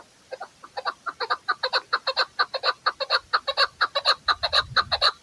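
Chukar partridge calling: a long run of short clucking notes, sparse and faint at first, then from about half a second in coming several times a second and growing louder.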